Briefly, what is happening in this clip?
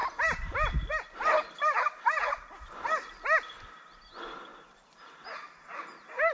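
Kopay hound giving tongue on the trail of a hare.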